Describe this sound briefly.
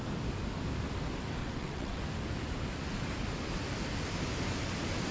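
Ocean surf breaking and washing in steadily, swelling now and then as waves come in, with wind rumbling on the microphone.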